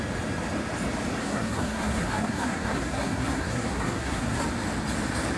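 Empty centerbeam flatcars of a freight train rolling past, their steel wheels making a steady rolling noise on the rails with faint clicks in the second half.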